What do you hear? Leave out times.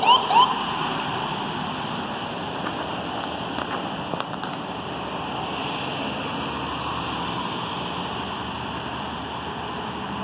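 Fire engine responding with warning devices over passing traffic. Low air horn blasts come first.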